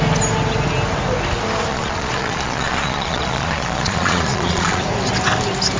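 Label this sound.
horse hooves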